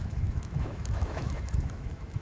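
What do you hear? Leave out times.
Wind buffeting the microphone in a low, uneven rumble, with scattered light clicks and knocks.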